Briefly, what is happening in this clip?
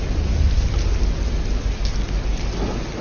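Steady rain with rolling thunder.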